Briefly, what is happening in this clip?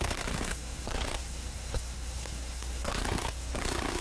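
Bursts of hissing static that cut in and out abruptly, several times, over a steady low electrical hum, with a few faint clicks. This is noise from an old videotape with no program sound.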